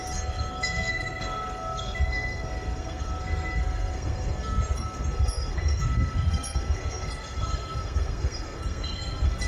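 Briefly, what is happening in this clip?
Wind chimes ringing, several notes struck at irregular moments and ringing on over one another, above a low rumble that swells and eases.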